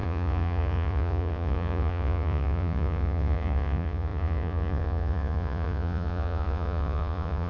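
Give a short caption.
Triumph Street Triple R's inline three-cylinder engine running under a rider on the move, its pitch changing with the throttle: low for a while.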